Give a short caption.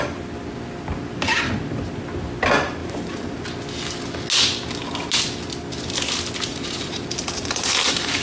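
Plastic film being torn and crinkled off a tray of ground beef, in short rustling bursts with a few knocks of kitchen handling.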